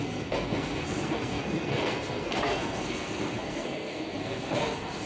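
Jamalpur–Gaya fast passenger train running on the rails, heard from inside a coach at its open door: a steady rumble with the clickety-clack of the wheels striking rail joints. The clacks mostly come in pairs about half a second apart.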